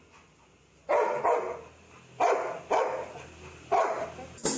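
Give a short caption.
Dog barking.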